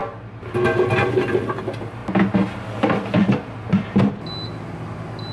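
Air fryer's plastic basket knocking and clattering as it is set into the drawer and the drawer is slid shut, then the control panel beeping as buttons are pressed: two short high beeps and a longer one near the end, over a low steady hum.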